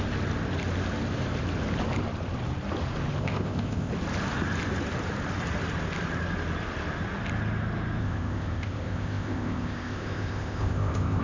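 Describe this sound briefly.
Toyota 79 Series LandCruiser fording a shallow creek.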